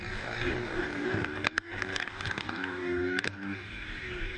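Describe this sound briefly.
Motocross dirt bike engines revving hard on a dirt track, the pitch climbing and dropping again and again as the riders open and close the throttle and shift gears.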